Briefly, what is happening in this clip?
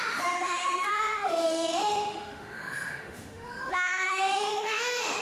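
A group of young children singing loudly together in unison, their voices close to shouting, with held notes that step up and down in pitch.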